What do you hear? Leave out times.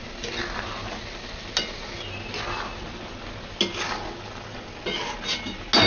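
Flat metal spatula scraping and knocking against a metal karai while grated coconut is stirred through sugar syrup, in irregular strokes over a faint steady sizzle of the cooking syrup.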